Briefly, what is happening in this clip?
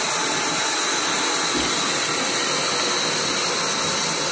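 Large vertical band saw, driven by a flat belt from an old stationary diesel engine, cutting through a log: a loud, steady whirring hiss of blade and drive.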